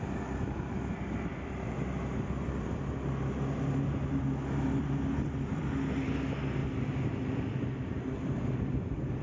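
Motorcycle running steadily at cruising speed: a low engine hum under rushing wind noise on the microphone.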